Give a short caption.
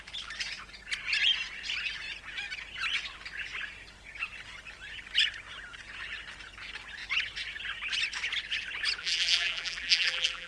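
Budgerigars warbling and chattering in a continuous run of quick chirps and short calls.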